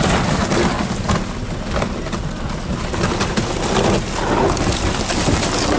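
Aufeis ice cracking as a crack spreads through it: a run of sharp snaps and crackles with low, wavering creaks and groans.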